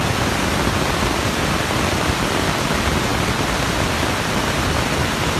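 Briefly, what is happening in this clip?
Steady, even rushing noise of an underground subway station, the rumble of trains in the tunnels.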